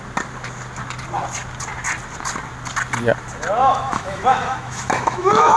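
Tennis ball being hit back and forth in a doubles rally after a second serve: irregular sharp pocks of ball on racket and court, spaced roughly half a second to a second apart, with players' voices calling out in the last two seconds.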